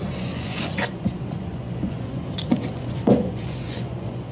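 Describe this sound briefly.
A potter's knife scraping through a soft clay slab as it is drawn along a steel straightedge, in several short strokes, with sharp taps and clicks of the metal straightedge and knife against the work table.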